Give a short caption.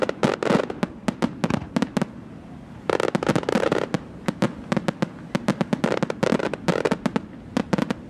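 Pirotecnia Hermanos Caballer fireworks display.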